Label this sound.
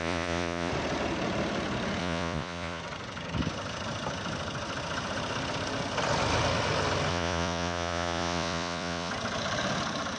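tractor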